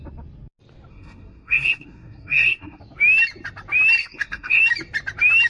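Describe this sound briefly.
Grey francolin (teetar) calling.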